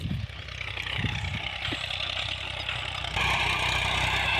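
Tractor diesel engine running as it pulls a seed drill, faint at first with a few low thumps, then suddenly louder about three seconds in, with a steady high hiss over the engine.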